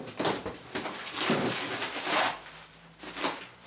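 A cardboard box's flaps being pulled open and a plastic air-pillow packing bag crinkling and rustling as it is pulled out, in a few short spells.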